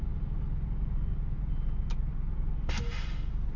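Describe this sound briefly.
Heavy truck's diesel engine running steadily at low speed, heard from inside the cab, with short high beeps now and then.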